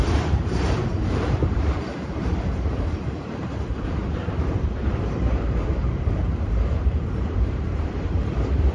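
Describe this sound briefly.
Freight train of enclosed autorack cars rolling past close by: a loud, steady rumble of wheels on rail.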